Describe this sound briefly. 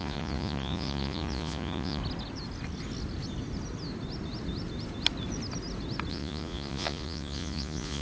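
Many small birds chirping in quick short calls over a steady low rumble of outdoor noise.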